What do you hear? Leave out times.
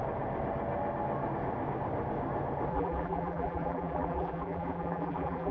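Tokyu 9000-series commuter train running at speed, heard from inside the car: a steady rumble of wheels on rail with the tones of its early Hitachi GTO-VVVF inverter and traction motors slowly rising in pitch.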